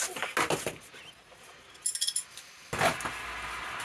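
A metal spanner knocking and clinking on bolts at the top of a motorcycle's front forks: a sharp knock about half a second in, a few light ringing metallic clinks near the middle, and another knock about three seconds in.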